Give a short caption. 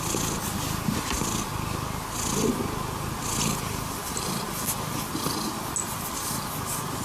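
Domestic cat purring steadily at close range.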